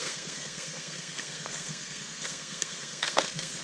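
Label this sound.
footsteps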